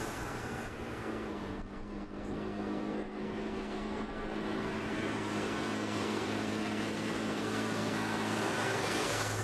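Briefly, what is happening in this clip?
A line of large farm tractors driving past one after another with their diesel engines running.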